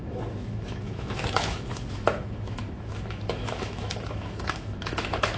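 A large sheet of white vinyl sticker film crinkling and rustling as it is handled, with a few sharper crackles.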